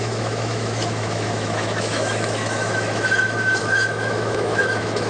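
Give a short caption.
Ride-on miniature park train running along its track with a steady low hum.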